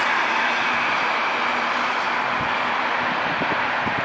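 Steady road-vehicle noise: an even hiss with a faint low engine hum underneath, holding level without a break.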